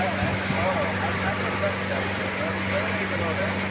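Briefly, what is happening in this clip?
Motorboat engine running steadily under way.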